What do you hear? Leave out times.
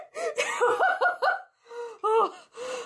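A girl laughing in short bursts, with gasping breaths between them.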